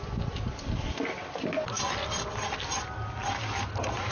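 Scattered clinks, knocks and scrapes of metal bowls and utensils being handled during food preparation.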